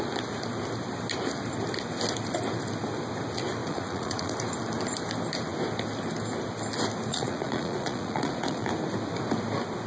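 Caucasian Ovcharka puppy gnawing on a dried bull pizzle chew: faint, irregular clicks and crunches of teeth on the chew, a few a second.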